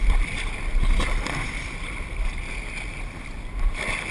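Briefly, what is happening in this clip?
Kayak paddling: the paddle blades dip and water swishes and trickles, with several louder swishes.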